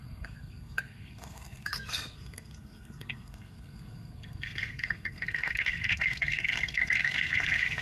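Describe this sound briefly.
A wok over a wood fire.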